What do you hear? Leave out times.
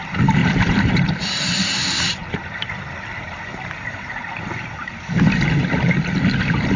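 Scuba diver breathing through a regulator underwater.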